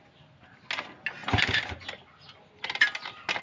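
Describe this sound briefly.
Kick-starter of a small single-cylinder motorcycle engine being kicked several times, turning the engine over without it firing: the ignition still gives no spark, even with a replacement CDI fitted.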